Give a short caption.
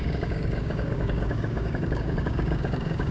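Two-stroke scooter engines under way through traffic, running as a steady drone under wind noise.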